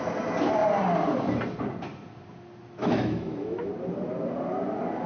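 Tuda Jumbo engine lathe's headstock and spindle with its 39-inch chuck winding down with a falling whine until it goes nearly quiet. About three seconds in there is a sharp clunk, and the spindle then speeds up again with a rising whine.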